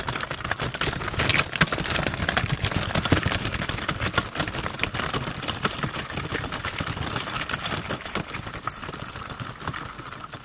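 Wheels of a folding camping wagon rolling over loose stones and gravel, with footsteps on the stones: a dense, irregular crunching and clattering that fades near the end as the wagon moves away.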